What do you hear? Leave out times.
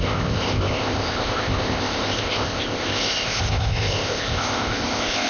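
Large motor yacht running at speed through choppy water: a steady engine rumble mixed with the rush of spray and waves.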